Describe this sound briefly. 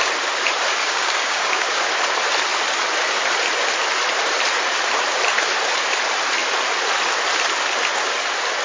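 Steady rain falling, an even hiss of many small drops with faint individual drop ticks throughout.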